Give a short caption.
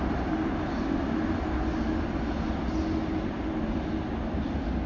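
Coupled Siemens Combino trams running along the track.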